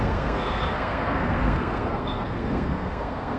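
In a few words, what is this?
ambient noise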